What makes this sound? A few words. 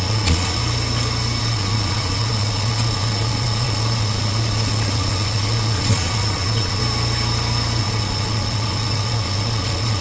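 hum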